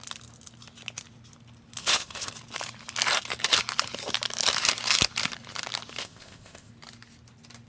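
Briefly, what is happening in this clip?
A 2018 Panini Unparalleled trading-card pack wrapper being torn open and crinkled.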